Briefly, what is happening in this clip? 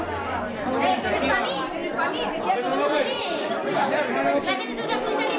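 Several people talking at once: lively, overlapping chatter of voices.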